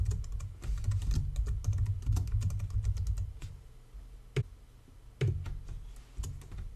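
Typing on a computer keyboard: a quick run of keystrokes for about four seconds, then a few single clicks.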